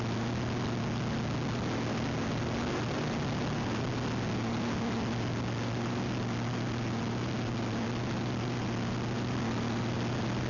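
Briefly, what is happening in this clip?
Front-engine dragster's V8 idling steadily on board, one even low note.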